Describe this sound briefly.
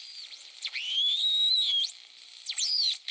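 Homebrew 40-meter (7 MHz) regenerative receiver in its speaker: band hiss with whistling heterodyne tones sliding up and down in pitch as it is tuned across signals.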